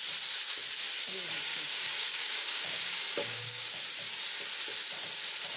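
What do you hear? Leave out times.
Sliced onions and garlic-ginger paste sizzling steadily in hot oil in a metal pot, being fried as the base of a kadhi. A wooden spoon stirs through them, with scattered scrapes and knocks against the pot.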